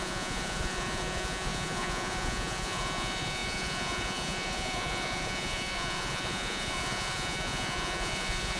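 Table-mounted router cutting the outer rollover of the bearing edge on an oak snare drum shell: a steady high whine over a rushing cutting noise, growing fuller about two and a half seconds in.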